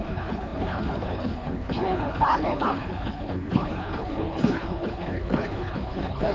Hoesch Park, Kirchderner Str., Dortmund, Germany - Sports at Hoesch Park
During afternoons in September, I found Hoesch Park in Dortmund peopled with community groups, young and old, doing their various exercises in the sports ground. This group caught my attention with an unfamiliar exercise of jumping on steps. A young sports man from Ghana called Thomas K Harry decided to dedicate his skills and experience to the well-being of the community free of charge.